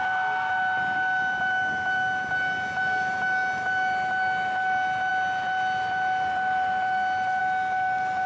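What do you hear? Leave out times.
Railway level-crossing warning alarm holding one steady tone without a break.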